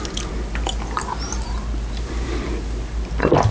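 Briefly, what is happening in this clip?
Close-miked eating: loud, wet chewing and crunching of mouthfuls of spicy sea squirt noodles and rice with raw vegetables.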